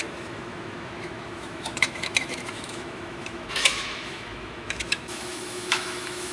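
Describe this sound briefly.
Hand work at the valve cover of a BMW 528i: scattered clicks and light metallic and plastic clatter as tools and engine parts are handled and fitted.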